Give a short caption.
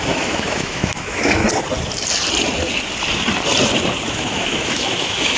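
Small sea waves lapping and splashing against shoreline rocks.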